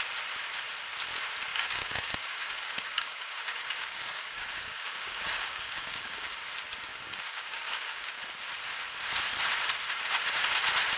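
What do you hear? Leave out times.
Scattered metallic clinks, taps and knocks of hand tools and parts as a dumper gearbox is unbolted and pulled apart, over a steady hiss.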